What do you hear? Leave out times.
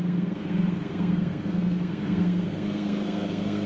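Tour boat's engine running steadily under way on the fjord.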